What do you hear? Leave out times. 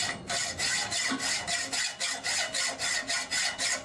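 Hacksaw cutting through a threaded metal bolt held in a vise, to cut the head off.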